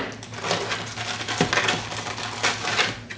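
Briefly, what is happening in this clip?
Plastic wrapper crinkling and light irregular clicks and clatters of crisp taco shells being handled and set one by one onto an air fryer oven's rack.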